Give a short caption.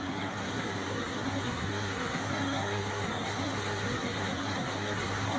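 Heavy diesel engines of a log-loading excavator and logging trucks running steadily.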